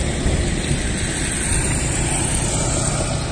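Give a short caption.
Large diesel coach bus engine running as the bus approaches.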